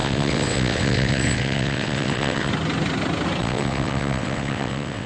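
A car moving slowly past close by, its engine running with a steady low hum that fades gradually as it pulls away. Two short high-pitched chirps come about a second in.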